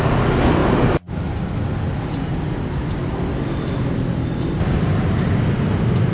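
Outdoor city street ambience: a steady rumble of passing traffic, broken by a brief dropout about a second in.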